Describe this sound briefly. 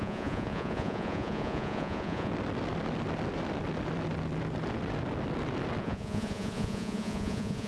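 A camera drone's motors and propellers humming with a steady pitched tone.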